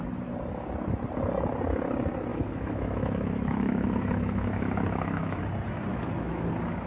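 Military aircraft flying overhead: a steady engine rumble that swells about four seconds in and then eases.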